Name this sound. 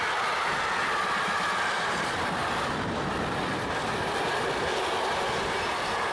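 freight train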